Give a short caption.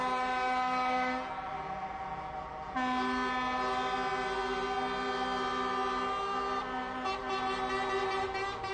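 Several truck air horns blaring together in long, overlapping held blasts at different pitches, sounded continuously by a passing convoy of lorries in salute.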